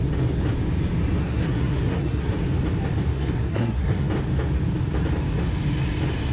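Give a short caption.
Running noise of an SKM Tricity electric commuter train, heard from inside the carriage: a steady low rumble of wheels on rail with a few faint clicks.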